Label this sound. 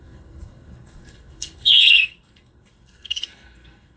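budgie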